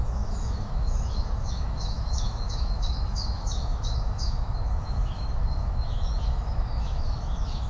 06:00 Berlin Buch, Lietzengraben - wetland ambience
Deutschland, 14 April 2022